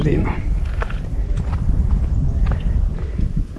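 A man's voice trails off at the start, then a steady low rumble of wind on the microphone with a few faint, irregular footstep knocks as the camera operator walks along the dam's walkway.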